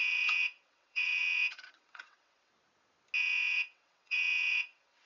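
Fire alarm horn sounding in a temporal-3 evacuation pattern: half-second blasts, three to a group with a pause of about a second and a half between groups. It is driven by a homemade relay latching panel that has just been activated.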